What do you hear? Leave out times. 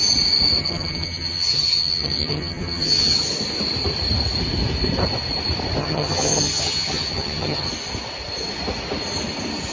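Eurostar Class 373 high-speed train running slowly past.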